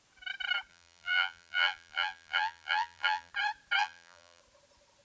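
Owl hooting in the barred-owl rhythm, 'who cooks for you, who cooks for you-all': about nine loud hoots, one or two then a run of seven, each dropping in pitch at its end, closing with a fainter, lower drawn-out note. It is an owl locator call, used to make a roosted turkey gobble.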